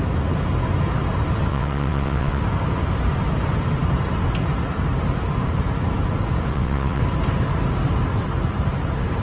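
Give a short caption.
Steady cabin noise of a 2001 Nissan Maxima GLE cruising at freeway speed: a constant low rumble of tyres and engine with wind hiss over it, unchanging throughout.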